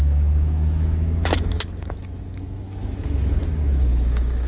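Low, steady rumble of a car driving, heard from inside the cabin: road and engine noise. It eases for about a second a couple of seconds in, and there are two sharp clicks about one and a half seconds in.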